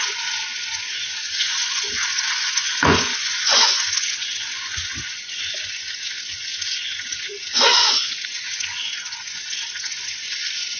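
Egg, onion and tomato omelette mixture sizzling in oil in a frying pan, a steady hiss, while a flat spatula scrapes and knocks against the pan a few times, the sharpest knock about three seconds in.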